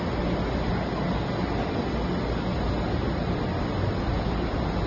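A TPE carpet back coating machine running: a steady, even mechanical noise with a low hum underneath.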